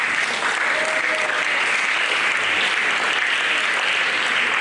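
Audience applauding, starting at once and holding steady.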